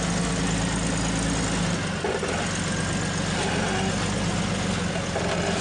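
Jeep Wrangler YJ engine running steadily at low revs as the Jeep crawls out of a muddy rut under load, its low hum shifting about one and a half seconds in.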